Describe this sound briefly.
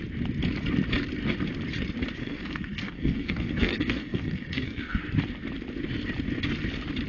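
Custom-built Intense Slopestyle mountain bike descending a dirt forest trail at speed: steady wind rumble on a helmet-mounted action camera, with tyre noise on dirt and frequent clattering knocks as the bike hits bumps.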